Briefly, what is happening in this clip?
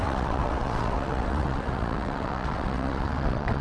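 Steady city traffic and bus noise: a Mercedes-Benz city bus running at a curbside stop amid road traffic, with no single event standing out.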